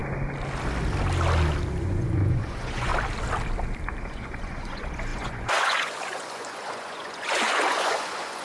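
Lake water lapping and splashing against a dock, with a low wind rumble on the microphone that cuts off abruptly about five and a half seconds in. After that, a couple of soft water swishes remain.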